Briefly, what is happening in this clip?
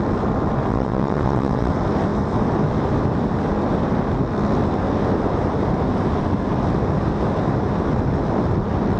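Paramotor engine and propeller running in flight, buried in heavy wind rush on the microphone.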